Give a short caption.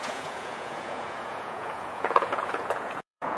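Skateboard wheels rolling on concrete, with sharp clacks of the board snapping and landing several times.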